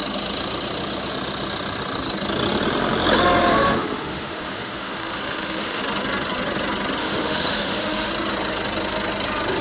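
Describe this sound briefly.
A Massey Ferguson 3085 tractor's diesel engine running steadily under load as it pulls a disc harrow through corn stubble.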